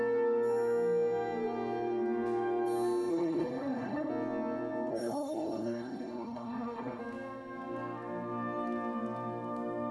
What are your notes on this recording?
Canesianum Blasmusikkapelle Mariahilf/St. Nikolaus, vogelweide, waltherpark, st. Nikolaus, mariahilf, innsbruck, stadtpotentiale 2017, bird lab, mapping waltherpark realities, kulturverein vogelweide